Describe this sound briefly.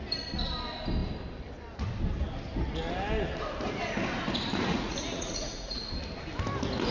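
A basketball game in an echoing sports hall.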